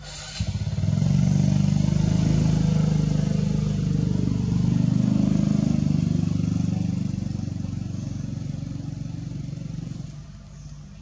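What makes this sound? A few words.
vehicle engine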